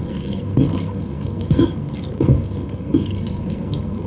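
Wet mouth sounds of someone eating noodles: four short, sharp slurps and smacks, the first the loudest, over a steady low hum.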